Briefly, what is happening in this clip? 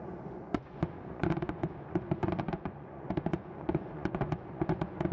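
Fireworks going off.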